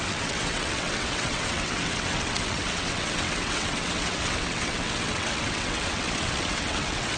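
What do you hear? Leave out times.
Hail and rain falling hard on pavement and parked cars.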